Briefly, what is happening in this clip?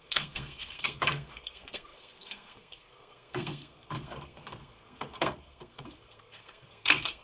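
Long-handled manual press tool being worked onto metal pipe fittings, crimping them: a string of irregular sharp metallic clicks and clanks from the jaws and handles.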